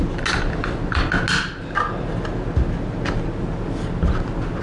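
Plastic clicks and rattles of a GoPro camera's clear housing and mount parts being handled and fitted together: a quick cluster of sharp clicks in the first two seconds, then a few light ticks.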